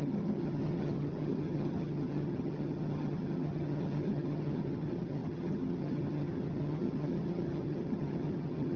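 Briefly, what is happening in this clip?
Steady cabin noise inside a Boeing 767-300 airliner in flight with its flaps extended: a low, even roar of engines and air rushing past the fuselage, with a faint steady tone above it.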